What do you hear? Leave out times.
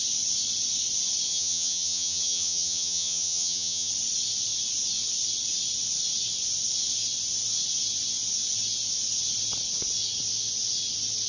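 Steady, high-pitched chorus of insects droning without a break.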